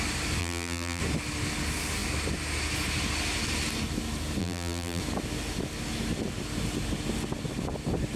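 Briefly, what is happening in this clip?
Open-top double-decker sightseeing bus driving along, its engine running with a steady hum and road noise, heard from the open upper deck.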